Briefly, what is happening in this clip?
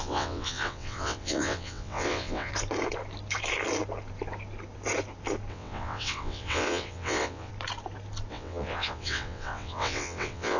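Close-up eating sounds: a person biting and chewing soft, glossy braised pork intestine, with many irregular wet mouth clicks, over a steady low hum.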